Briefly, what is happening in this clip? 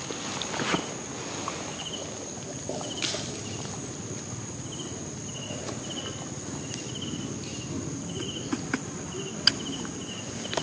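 Insects calling in grass.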